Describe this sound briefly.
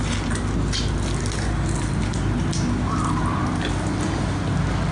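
Close eating sounds of people sucking jelly out of small plastic cups: scattered wet squishes, slurps and mouth clicks over a steady low hum.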